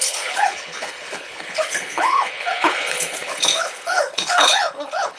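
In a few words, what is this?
puppies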